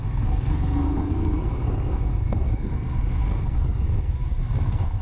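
Motorcycle engine running loud and steady under load as it is ridden over a rough off-road trail.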